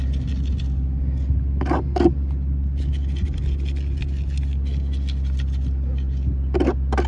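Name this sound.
digging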